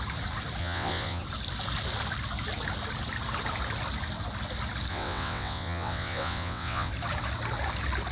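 Water being let into a pond, flowing in steadily and churning the surface at the inlet.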